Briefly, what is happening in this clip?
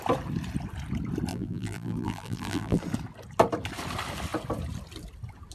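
A hooked jack splashing and thrashing at the surface against the boat's hull as it is hauled aboard.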